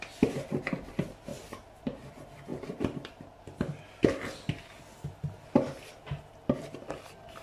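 Risen pizza dough being worked by hand on a floured granite countertop: irregular soft thumps and knocks as the dough is pressed and turned against the stone.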